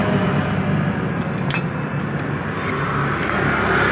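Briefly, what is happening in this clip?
Steady road traffic noise.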